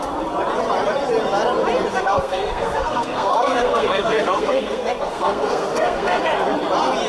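Speech: a man talking continuously into a bank of microphones, with other voices chattering around him.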